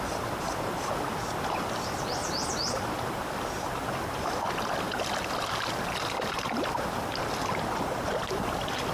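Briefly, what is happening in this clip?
Steady rush of flowing river water.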